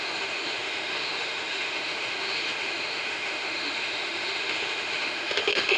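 Hot oil sizzling steadily in a wok over a gas flame as turmeric is spooned in, with a few sharp clicks about five and a half seconds in.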